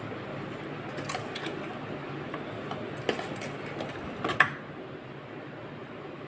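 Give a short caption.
A plastic spoon mixing spiced meat pieces in a stainless steel bowl, with scattered clicks and scrapes against the steel.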